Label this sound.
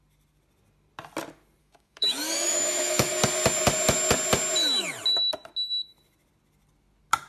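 coffee grinder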